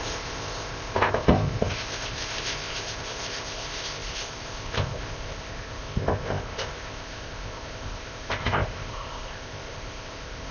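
Ghost-box app sweeping its sound banks: a steady static hiss broken by short, choppy snippets of sound about a second in, near five and seven seconds, and just before the ninth second.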